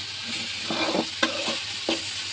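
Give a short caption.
Pointed gourd peels with onion, garlic and green chillies sizzling in hot oil in a wok, while a spatula stirs and scrapes against the pan in irregular strokes.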